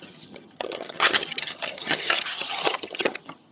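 Clear plastic wrapping crinkling and crackling, with light knocks, as sealed trading-card packs are taken out of their box and handled. The crinkling starts about half a second in and dies down shortly before the end.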